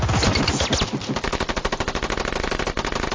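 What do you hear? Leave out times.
Automatic gunfire in long rapid bursts with short pauses between them.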